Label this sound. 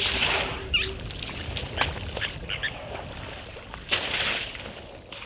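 elephant splashing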